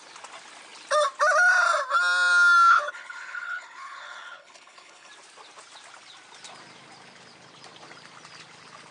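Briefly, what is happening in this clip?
Water splashing and trickling as snakehead fish thrash at the pond surface.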